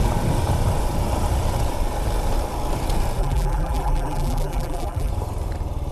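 Motorcycle engine running at low speed with wind noise on the microphone; the engine eases off about five and a half seconds in.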